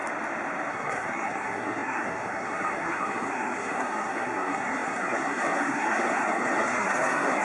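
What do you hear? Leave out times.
SNCF BB 26000-class electric locomotive BB 26209 hauling a mixed freight train of tank and hopper wagons.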